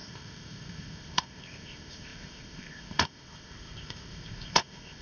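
Golf club striking golf balls on grass: four sharp clicks about one and a half seconds apart, with birds chirping faintly in the background.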